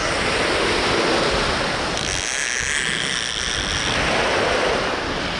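Small waves breaking and washing at the shoreline, with wind buffeting the microphone. A faint high whine sounds for about two seconds in the middle.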